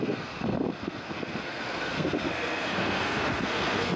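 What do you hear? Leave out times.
Jet aircraft noise: a rushing sound that swells and fades, with a faint steady high whine.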